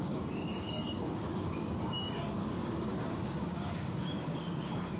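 City tram running along its rails, heard from inside the car: a steady low rumble of wheels and running gear, with a few short, faint high squeaks from the wheels on the rails.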